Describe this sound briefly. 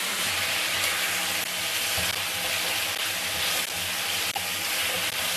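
Chicken pieces frying with ginger in sesame oil in a frying pan, a steady sizzle while a spatula stirs them, with a few light knocks of the spatula against the pan. A steady faint hum lies underneath. The chicken is half-cooked at this stage.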